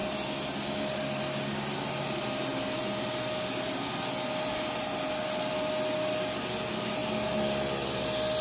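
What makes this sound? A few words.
vacuum cleaner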